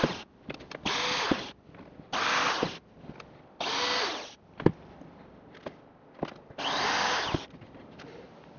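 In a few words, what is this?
power drill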